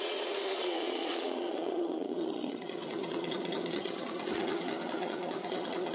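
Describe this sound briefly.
Simulated truck engine from a Sense Innovations ESS-Dual sound module played through the RC truck's speakers.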